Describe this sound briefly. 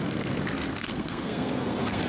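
An engine running, swelling louder and easing off.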